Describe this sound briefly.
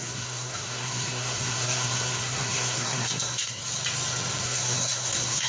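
Food sizzling on a teppanyaki iron griddle, a continuous hiss over a steady low hum.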